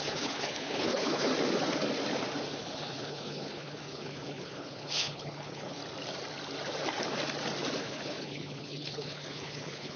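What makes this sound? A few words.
waves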